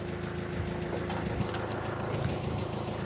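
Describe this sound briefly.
Heavy truck diesel engine idling steadily.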